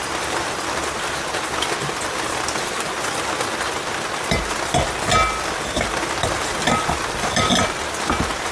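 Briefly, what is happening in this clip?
Scattered light clinks and knocks of metal parts being handled as a motorcycle generator stator coil is set into its aluminium cover, over a steady hiss.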